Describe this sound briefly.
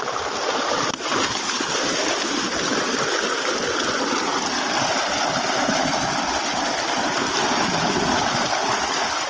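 Muddy, rain-swollen stream running fast over rocks, a steady loud rush of water.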